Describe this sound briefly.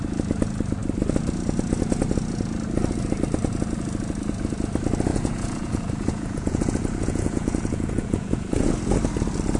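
Trials motorcycle engine idling, with quick throttle blips that rise and fall in pitch.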